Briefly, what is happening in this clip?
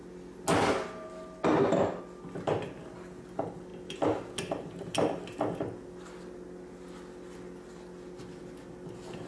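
Brass-headed hammer striking a heated Cummins ISX VGT turbo actuator to knock it apart: about eight sharp metallic blows in quick succession. After them come handling noises as the loosened parts are worked by hand and a single knock, over a low steady hum.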